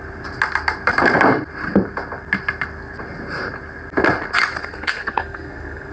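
Makeup packaging being handled by hand: sharp clicks, taps and rustling in two clusters, about half a second in and again about three and a half seconds in, over a faint steady hum.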